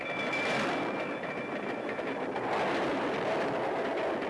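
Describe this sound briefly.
A train passing close by.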